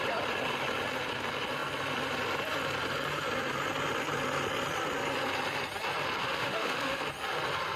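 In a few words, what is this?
blender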